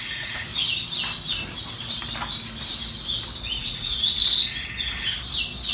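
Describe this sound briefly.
Several caged domestic canaries singing together: long runs of rapid trills with some held whistled notes, overlapping without a break.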